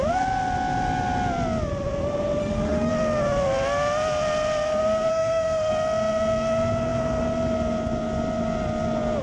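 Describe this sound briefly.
Motors and propellers of an FPV racing quadcopter, heard from its onboard camera: a loud whine whose pitch rises and falls with the throttle.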